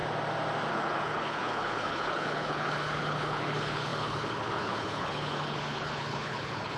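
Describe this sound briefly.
DF200 diesel-electric locomotive's engine working hard as it hauls a heavy freight train upgrade.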